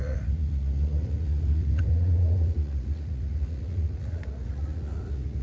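Steady low rumble, with a brief voice in the background about half a second in.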